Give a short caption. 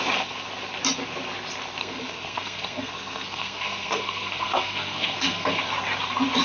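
Chicken gizzards frying in oil in a pan, stirred with a spatula: a steady sizzle with scattered clicks and scrapes of the spatula against the pan.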